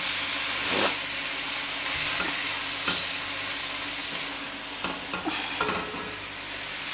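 Shredded cabbage, capsicum and carrot sizzling in a nonstick wok while a spatula stirs and tosses them, with irregular scrapes and knocks of the spatula against the pan over a steady frying hiss.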